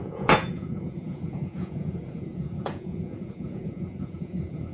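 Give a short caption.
A metal spoon clinking against a small dish and the rim of an enamel soup pot a handful of times.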